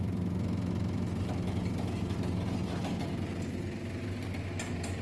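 A steady low machine hum with even, unchanging pitch, with a few sharp clicks near the end.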